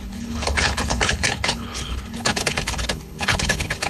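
Tarot cards being handled: quick clusters of small dry clicks and taps, like typing.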